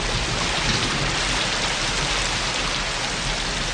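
Steady rain falling on a wet street, with water running along the gutter into a storm drain.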